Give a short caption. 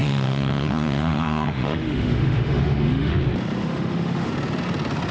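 Motocross bike engines revving on the track, the pitch rising and falling with throttle and gear changes.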